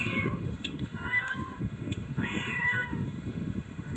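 Domestic cat meowing four times, the third meow the longest, over a steady low background noise.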